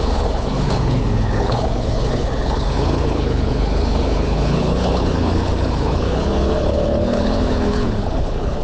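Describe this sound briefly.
Adventure motorcycle's engine heard from the rider's seat while riding, its pitch rising and falling as the throttle opens and closes and gears change, over a steady rush of wind and road noise.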